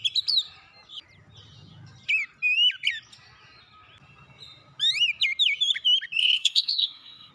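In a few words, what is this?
magpie-robin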